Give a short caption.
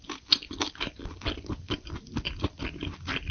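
Close-miked chewing of firm, springy braised abalone: a rapid run of wet clicks and squelches from the mouth.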